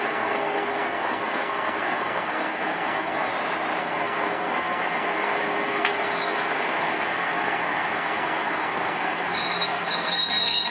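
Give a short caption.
Class 56 diesel locomotive running as it moves slowly along a station platform at the rear of a passenger train.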